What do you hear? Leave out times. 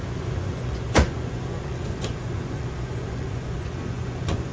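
A steady low hum with three sharp clicks as a gas stove and a microwave door are handled.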